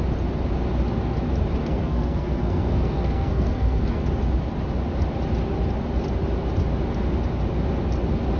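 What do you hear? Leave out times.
Steady in-cab noise of a Mercedes-Benz Actros semi truck cruising on the highway: a low, even engine drone and road rumble with a faint steady hum, unchanging throughout.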